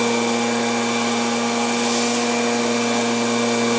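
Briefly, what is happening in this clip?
Diesel engine idling, heard from inside a telehandler cab.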